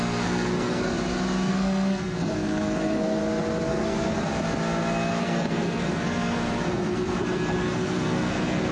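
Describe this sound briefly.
Vintage Porsche 911 race car's air-cooled flat-six heard from inside the cockpit at high revs, its pitch climbing and dropping back several times with gear changes and lifts.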